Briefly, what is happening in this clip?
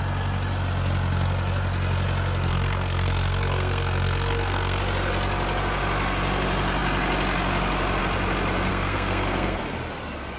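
Mahindra Arjun 555 DI tractor's diesel engine running steadily as the tractor drags sand with its rear blade.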